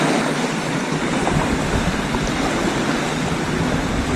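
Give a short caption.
Small waves breaking and washing up a shingle beach in a steady rush, with louder surges several times as bigger ones come in. Wind buffets the microphone.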